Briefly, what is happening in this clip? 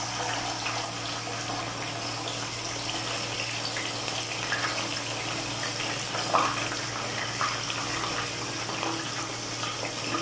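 Marinated chicken pieces sizzling as they fry in hot cooking oil in a pan: a steady hiss that starts suddenly as the first piece goes in, dotted with small pops and crackles.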